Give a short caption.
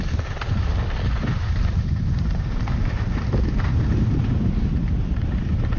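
Wind buffeting the microphone while skiing down a groomed piste.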